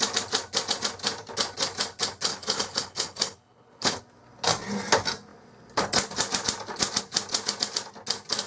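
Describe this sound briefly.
1969 Royal Apollo 10 electric typewriter being typed on: quick runs of keystrokes clacking the typebars against the platen, broken by short pauses, with the motor barely audible beneath them.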